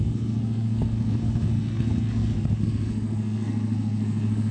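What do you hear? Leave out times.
Engine of a full-track swamp buggy running as it drives closer through the marsh.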